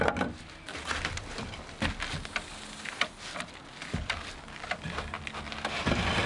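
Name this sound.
wooden frame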